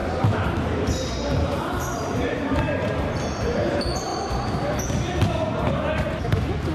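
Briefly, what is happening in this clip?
Several basketballs bouncing on a wooden sports-hall floor during dribbling drills, many sharp bounces overlapping, with indistinct voices throughout.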